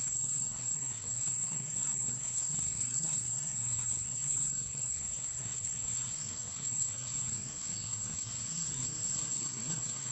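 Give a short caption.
Steady high-pitched insect drone over a constant low rumble.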